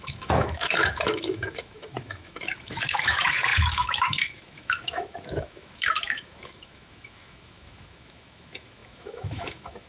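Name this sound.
water splashing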